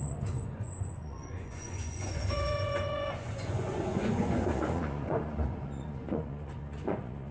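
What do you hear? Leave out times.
Tokyu city bus interior: the diesel engine rumbles low.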